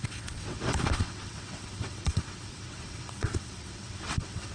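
Computer keyboard keys clicking, pressed one at a time with irregular gaps, about eight or nine strokes, while a number is typed into a field.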